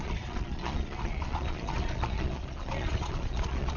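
Horse hooves clip-clopping on a paved street, over a steady low rumble.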